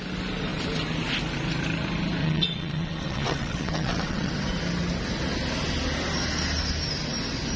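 Steady motor vehicle engine noise with a low hum that fades about five seconds in, with a few light clicks of a hand tool against the metal fork parts.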